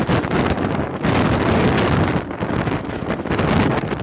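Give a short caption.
Wind buffeting the microphone held out of the window of a moving steam-hauled passenger train, over the train's running noise on the rails.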